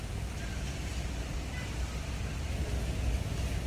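Steady outdoor background noise: a low, even rumble with a faint hiss above it.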